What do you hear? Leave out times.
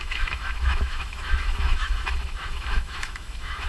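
Mountain bike being ridden over a rough forest trail: steady wind rumble on the microphone, with the chain and frame clicking and rattling over the ground.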